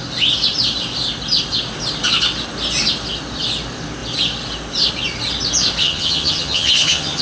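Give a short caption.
A flock of small songbirds chirping and twittering in a dense, continuous chatter of short, high calls.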